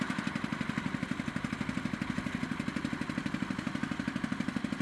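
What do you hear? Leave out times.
Homemade farm truck's exposed single-cylinder diesel engine running steadily under the load of a full bed of rice sacks, a rapid even chugging.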